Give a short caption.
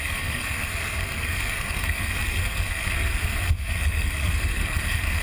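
Toyota Tacoma pickup driving fast along a sandy dirt trail, heard from a hood-mounted camera: a loud, steady rumble of engine, tyres and wind.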